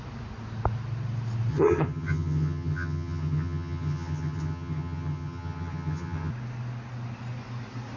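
A dog gives one short, sharp bark about one and a half seconds in, over a steady low hum that swells and then slowly fades.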